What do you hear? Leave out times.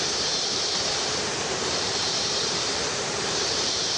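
Steady rush of La Fortuna Waterfall's falling water.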